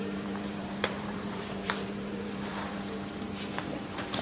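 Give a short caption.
A few sharp slaps and taps of arms and karate gi sleeves meeting in blocks and grabs during a partner drill.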